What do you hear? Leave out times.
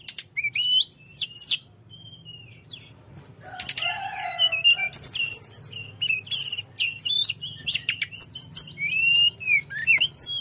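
Male blue flycatcher (tledekan) singing: a stream of varied, rapid whistled phrases and trills broken by short pauses, with sharp clicks between some phrases.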